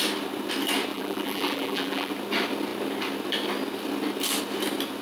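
Soft, irregular crunches of a thin veggie-and-flaxseed corn tortilla chip being chewed, a short crisp crack every half second to second.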